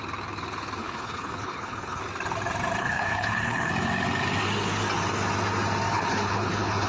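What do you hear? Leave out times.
Swaraj tractor's diesel engine running.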